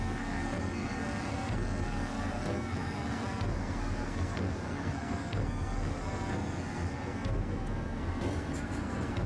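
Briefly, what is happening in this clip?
Steady rumble of a moving car, engine and road noise, with faint sustained tones above it.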